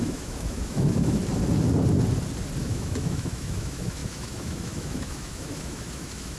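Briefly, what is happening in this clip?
Thunder over steady rain.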